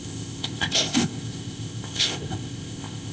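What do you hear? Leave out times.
Akai cassette deck fast-winding a tape under wired remote control: a steady whirring hum that grows slowly louder, with a few short clicks from the remote's buttons and the deck's transport.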